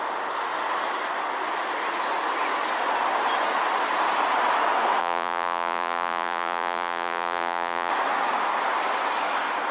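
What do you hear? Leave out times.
Steady outdoor traffic noise, a smooth hiss that swells and eases slowly.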